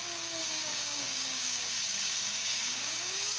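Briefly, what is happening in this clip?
Turbocharger turbine wheel spun on a jig by compressed air while a rag loaded with metal polish is held against it to polish it.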